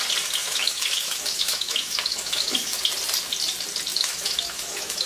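Sliced red onions frying in hot olive oil in a wok: a steady sizzle full of small crackles.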